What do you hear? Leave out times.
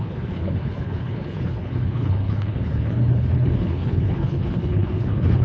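Steady low rumble of a Suzuki car's engine and tyres heard inside the cabin while it drives over bumpy, uneven ground, with a few small knocks from the suspension. The driver takes the knocks for a sign of a fault in the suspension.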